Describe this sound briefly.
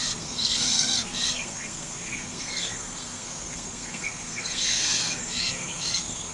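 Dawn chorus: birds calling in short bursts of chirps and trills, some spells busier than others, over a steady high-pitched insect drone.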